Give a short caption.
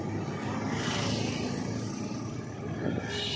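Street traffic: vehicle engines running.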